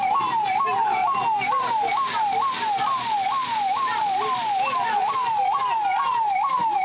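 Police siren wailing in a fast repeating cycle, jumping up and sliding down about twice a second, over the steady hiss of a water cannon jet. The siren stops near the end.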